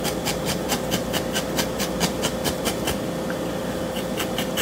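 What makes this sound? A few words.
felting needle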